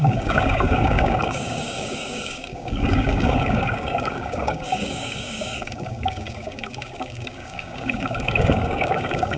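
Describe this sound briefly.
Scuba diver's regulator breathing, heard underwater through a GoPro's waterproof housing.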